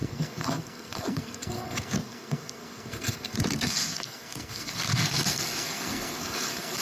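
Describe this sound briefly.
Honeybees buzzing steadily at open hives.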